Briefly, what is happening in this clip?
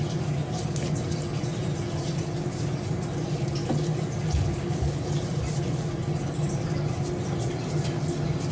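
A steady low hum, with a few dull knocks as hands arrange food in a cast-iron pot.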